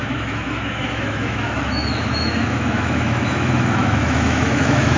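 A motor vehicle engine runs steadily with a low hum and grows louder through the second half, as a motorcycle rides up close.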